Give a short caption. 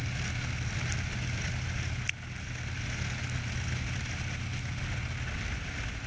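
Cruiser motorcycle engine running steadily while riding at road speed, heard from the rider's seat.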